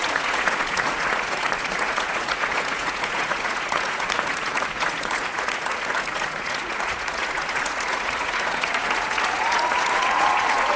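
An audience applauding: steady, dense clapping.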